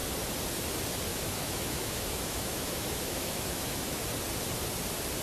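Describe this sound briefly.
A steady, even hiss like recording static, with no knocks, calls or other distinct sounds standing out.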